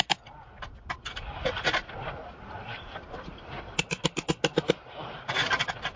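Quick runs of sharp clicks and taps from the aluminium ladder guide rail of a chainsaw mill being fitted and adjusted on a log. One run of about six clicks comes right at the start and another of about eight follows about three and a half seconds in.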